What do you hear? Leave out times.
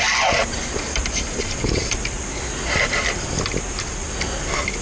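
Spinning fishing reel being cranked and handled on the rod, giving short scraping and rustling noises.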